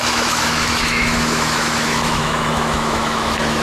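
A bass thrown back into the pond lands with a single sharp splash, over a steady low hum.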